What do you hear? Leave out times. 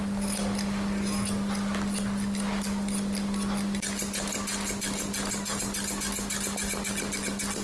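Steel grooming scissors snipping a poodle's fur in short, crisp snips.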